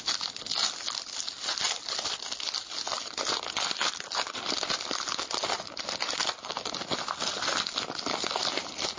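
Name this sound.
foil wrapper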